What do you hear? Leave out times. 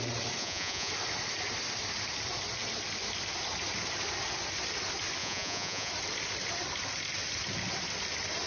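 Steady hiss of background noise with faint, indistinct voices in the background.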